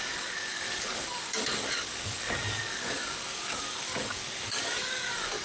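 Pressed green plantain slices shallow-frying in oil, a steady sizzle, with a few sharp clinks of a metal spoon and fork against the frying pan as the pieces are lifted and turned.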